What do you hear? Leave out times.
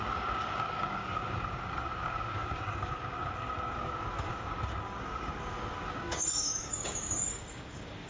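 B2-class tram running along street tracks toward the listener and past.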